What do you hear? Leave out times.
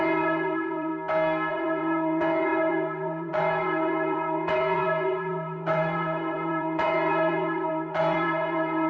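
Swinging church bells from a seven-bell peal ringing steadily.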